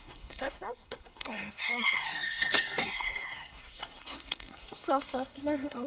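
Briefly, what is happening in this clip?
Dry firewood branches knocking and clattering as they are pulled from a pile and gathered into armloads.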